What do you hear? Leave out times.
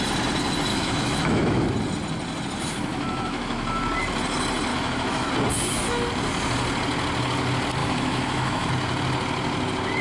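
Front-loading garbage truck working a dumpster.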